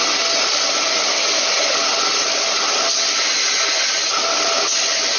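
Belt sander running with a steady hiss and faint whine while a small metal buckle is ground against the belt to take its edges down. The high grinding hiss shifts in level every second or so as the buckle is pressed and moved on the belt.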